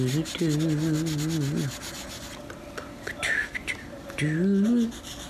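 A woman singing a wordless tune, holding one wavering note for about two seconds near the start and a short rising note near the end, while a drawing tool rubs and scratches on paper.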